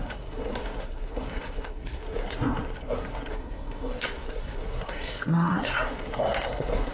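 Skipping rope slapping the wet pavement on each slow side swing, making sharp clicks roughly once a second at an uneven pace. A short burst of voice comes about five seconds in.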